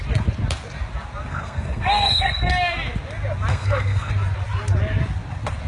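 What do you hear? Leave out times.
Outdoor ambience of low rumble and faint, indistinct voices.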